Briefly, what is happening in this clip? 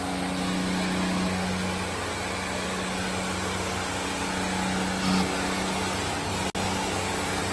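Diesel tractor engines running hard under heavy load in a tractor tug-of-war.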